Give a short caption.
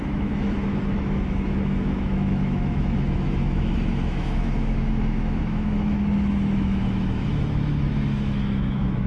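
Car engine and road noise heard from inside the cabin of a moving car. The engine hum drifts up and down in pitch as the car speeds up and eases off.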